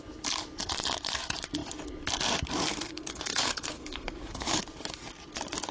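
A foil trading-card pack being torn open by hand: the wrapper tears and crackles in a dense run of irregular short crackles.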